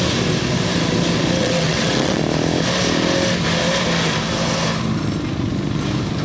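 Jeep Wrangler's engine running under throttle as it drives across wet sand and mud, with its pitch wavering slightly up and down.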